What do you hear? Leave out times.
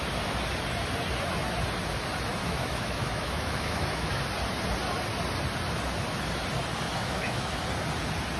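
Steady, loud rush of water from an artificial sheet-wave surf machine, with water pumped up the padded slope in a continuous flow.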